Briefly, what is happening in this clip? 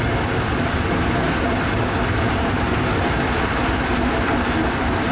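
Sulzer-engined Electroputere LDE 2100 diesel-electric locomotive running while hauling a passenger train, heard at the coupling to the first coach: a steady engine note under the rumble of the running gear, with wheels clattering over rail joints and frequent knocks.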